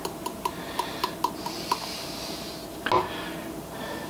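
Light metallic ticking, about five taps a second for two seconds, as a small metal sieve is tapped to shake powdered sugar through it, then a single louder metallic clink about three seconds in.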